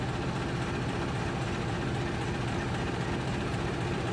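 Diesel locomotive engine idling at close range, a steady low hum that neither rises nor falls.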